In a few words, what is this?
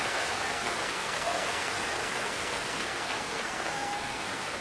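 rocket launch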